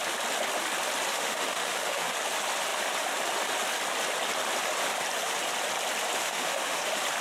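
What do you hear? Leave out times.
Water cascading over rocks in a small stream or waterfall, a steady rushing and splashing.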